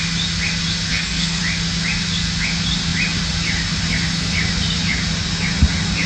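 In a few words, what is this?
bird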